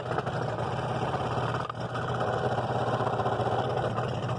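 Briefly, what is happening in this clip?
Scroll saw fitted with a number 7 blade, running and cutting through stacked wooden blanks along a traced outline. It runs steadily.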